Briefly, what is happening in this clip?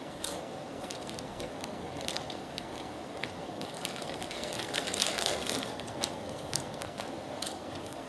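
Foil-lined potato-chip bags crinkling as hands dig into them and handle them, with irregular sharp crackles.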